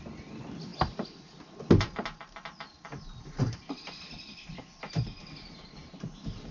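Scattered light clicks and knocks, with a few faint high squeaks, as a Mercury FourStroke outboard is steered side to side by a freshly bled hydraulic steering system, turning smoothly lock to lock.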